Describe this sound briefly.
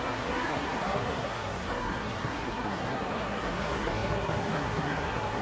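Steady city street traffic noise: a constant rushing hiss of passing vehicles with a low engine rumble that swells and fades as vehicles go by.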